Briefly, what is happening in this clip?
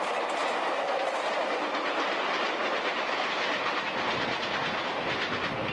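Passing diesel trains.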